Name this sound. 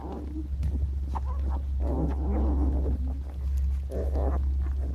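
puppy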